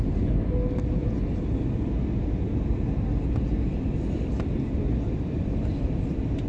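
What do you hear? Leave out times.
Steady, low-pitched cabin noise of a jet airliner in flight: engine and airflow noise heard from inside the cabin.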